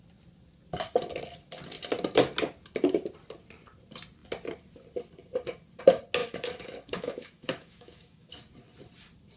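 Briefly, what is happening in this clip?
An empty plastic jar clattering and scraping on a tile floor as a standard poodle puppy noses and pushes it around.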